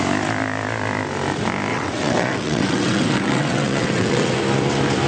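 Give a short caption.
Enduro dirt-bike engines revving up and down again and again as the bikes ride over rough ground, the pitch rising and falling.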